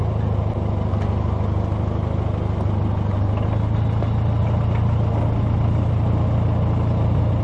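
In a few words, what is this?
tractor engine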